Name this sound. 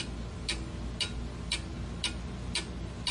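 ticking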